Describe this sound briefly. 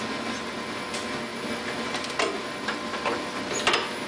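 Steady rushing machine noise with a few constant hum tones running through it, broken by scattered sharp clicks and knocks.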